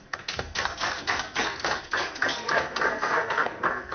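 A small group of people clapping, a quick, uneven patter of claps that starts just after the beginning and stops at the end.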